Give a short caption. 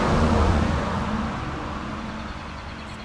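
Young hens clucking softly, with sharp pecking taps close by.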